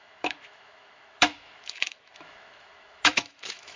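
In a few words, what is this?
axe chopping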